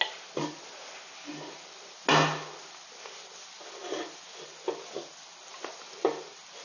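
A stainless steel exhaust downpipe being turned and handled while heat wrap is wound onto it: scattered light knocks and rustles, with one sharp knock about two seconds in.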